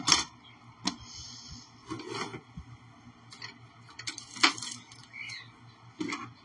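Handling noise from modelling tools and a clay piece at a work table: a few sharp clicks and light knocks, the loudest just after the start and about two-thirds of the way through, with soft scraping between.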